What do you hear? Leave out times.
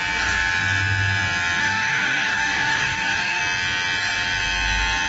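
Electric hair trimmer buzzing steadily as it cuts hair at the back of the neck and around the ear.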